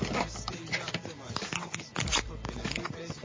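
An iPhone being picked up and handled after falling onto a table: a few light clicks and knocks, most of them about one to two and a half seconds in.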